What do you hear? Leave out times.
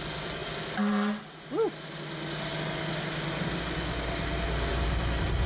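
Fire engine approaching slowly, its engine getting louder as it nears.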